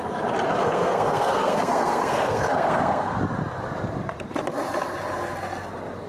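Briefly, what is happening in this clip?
Skateboard wheels rolling on the concrete of a skatepark bowl, a rough rumble that swells and fades again and again as the board carves up and down the walls.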